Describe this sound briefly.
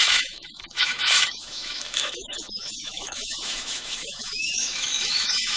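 A machete chopping through jungle undergrowth.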